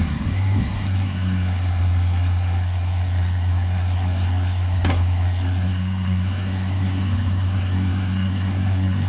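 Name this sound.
motorcycle engine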